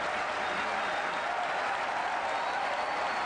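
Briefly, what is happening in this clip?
A large audience applauding steadily for the singers at a curtain call, with scattered shouts from the crowd.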